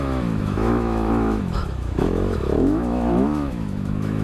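Honda CRF250RX dirt bike's single-cylinder four-stroke engine revving under hard riding, its pitch climbing and dropping several times with throttle chops and gear changes.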